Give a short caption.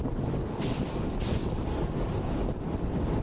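Tokyu 300 series tram standing at a platform, its on-board equipment running with a steady low hum and rumble.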